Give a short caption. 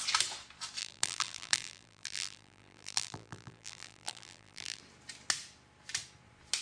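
A dog's claws clicking and tapping on a laminate floor as it prances and turns about, impatient for its food.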